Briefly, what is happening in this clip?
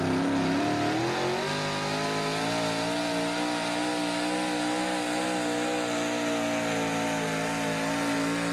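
Modified pulling tractor's engine running at high revs through open exhaust stacks.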